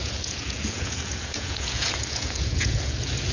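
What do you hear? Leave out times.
Water showering from a plastic watering can's rose onto garden soil and seedlings, a patter of many small drops, over a low steady rumble of wind on the microphone.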